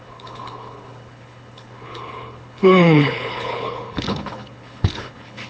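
A man lets out one loud sigh that falls in pitch about halfway through, followed by a few sharp taps and knocks, over a steady low hum.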